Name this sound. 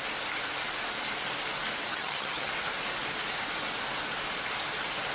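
rain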